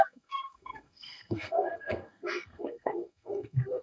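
Soft laughter: a run of short, quiet bursts of chuckling, starting about one and a half seconds in.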